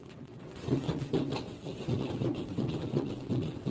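Metal ladle scraping and knocking against a large wok as fried rice is stir-fried. The strokes start about a second in and go on in a quick, uneven rhythm of about two to three a second.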